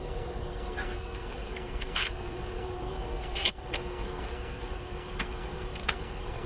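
A few scattered sharp metallic clicks and taps from a socket on a long extension being fitted onto a glow plug deep in a Duramax diesel engine bay, over a steady low background hum.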